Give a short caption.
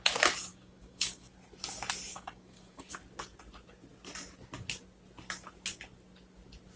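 Plastic bag of frozen seasoned sweet potato fries crinkling as it is picked up and handled.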